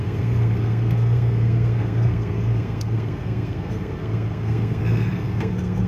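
A 12-wheel truck's diesel engine running steadily on the move: a constant low drone with road noise.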